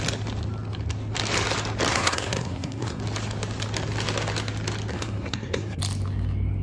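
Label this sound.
paper bag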